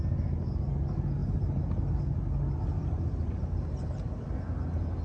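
Steady low mechanical hum, with a few faint high bird chirps, one about four seconds in.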